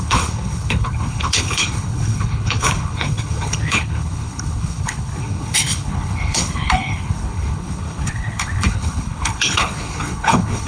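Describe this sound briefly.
Irregular metal clicks and knocks from a flat-blade screwdriver prying between a brake caliper, its pads and the disc rotor.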